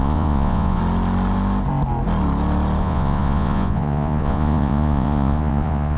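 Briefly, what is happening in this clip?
C5 Corvette V8 heard loud at its exhaust tips under acceleration.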